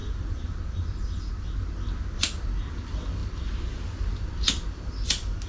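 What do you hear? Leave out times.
Four sharp clicks over a steady low hum.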